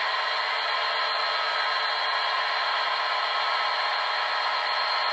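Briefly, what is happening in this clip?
Class 66 diesel locomotive's EMD two-stroke V12 engine sound, idling steadily, played by a DCC sound decoder through the small speakers of a Bachmann OO gauge model. An even drone made of many thin steady tones, with little deep bass.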